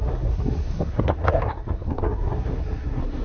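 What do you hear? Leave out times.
Strong wind buffeting the camera microphone in gusts, with waves washing against a rocky sea shore underneath.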